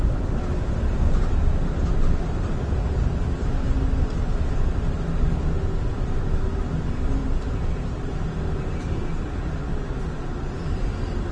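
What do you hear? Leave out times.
MAN Lion's City LE Ü bus with a D0836 EEV six-cylinder diesel and ZF Ecolife automatic gearbox, running under way, heard from inside the passenger cabin ahead of the rear axle; the engine note rises and falls.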